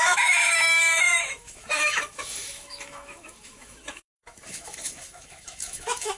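Sonali chicken rooster crowing once for just over a second, followed by a few short clucks and calls from the chickens.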